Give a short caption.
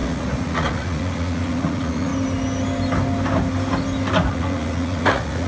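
Heavy diesel excavator engine running steadily under load while it digs out a tree stump, with scattered sharp cracks and snaps of roots and wood breaking.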